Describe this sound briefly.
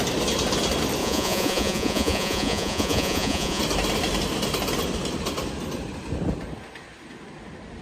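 R188 subway trains on an elevated steel line.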